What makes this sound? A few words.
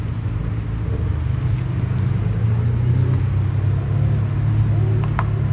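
car engine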